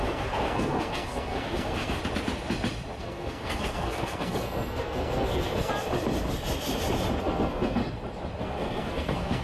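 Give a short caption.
Steam-hauled passenger train running at speed, heard from inside a coach at the window: a steady rumble with the wheels clicking over the rail joints.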